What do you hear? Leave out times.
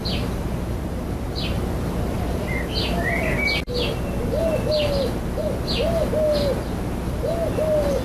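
Birds calling.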